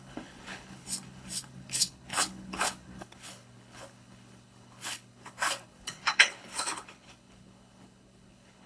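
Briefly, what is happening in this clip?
Steel hand tools on a bicycle's bottom bracket as it is taken apart: a string of separate sharp metal clicks.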